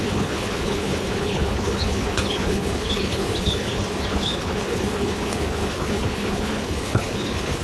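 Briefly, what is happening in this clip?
A flying insect buzzing steadily close by.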